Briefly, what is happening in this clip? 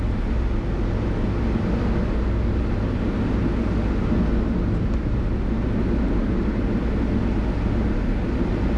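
Steady low rumble of a car driving on a highway, with engine and tyre-on-road noise and no distinct events.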